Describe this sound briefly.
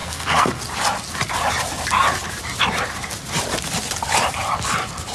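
A dog and a small black pig wrestling in play on grass: a run of short dog whimpers and yips.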